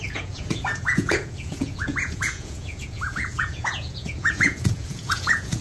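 Young poultry peeping: short high calls in quick runs of three or four notes, with a few soft clicks.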